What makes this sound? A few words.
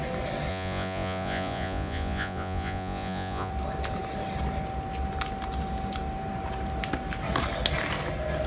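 dog chewing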